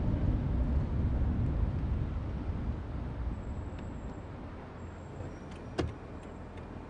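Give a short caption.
Road traffic ambience.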